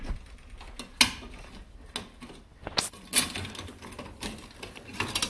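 Irregular metal clicks and knocks of T-bolt clamp hardware being handled and fitted by hand, a bolt being fed through the clamps, with a quicker cluster of clicks near the end.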